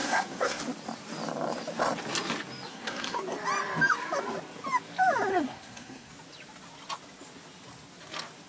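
Young puppies play-fighting, giving many short, high whimpers and squeals with scuffling clicks. The calls stop about five and a half seconds in, leaving only a few scattered scuffles.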